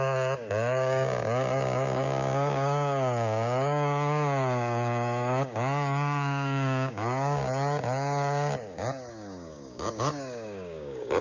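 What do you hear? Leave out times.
Large ported chainsaw cutting through a big hardwood log.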